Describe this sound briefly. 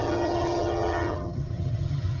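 Kansas City Southern freight train's locomotive horn sounding a grade-crossing warning in separate blasts.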